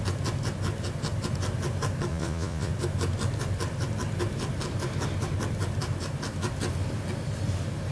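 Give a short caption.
Felting needle stabbing repeatedly through wool fiber and felt into the work mat.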